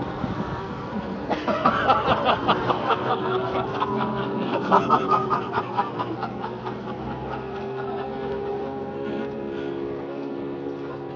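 A person laughing in quick bursts from about two seconds in to about six seconds in, over the steady hum of a motorboat engine.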